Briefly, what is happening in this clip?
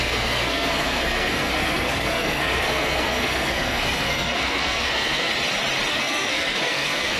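Horizontal band sawmill running, its band blade cutting lengthwise through a large log with a steady sawing hiss.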